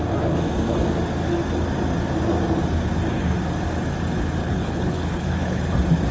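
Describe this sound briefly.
Steady running noise inside a moving Toronto streetcar: a low rumble of the wheels on the rails with a steady hum from the car's drive.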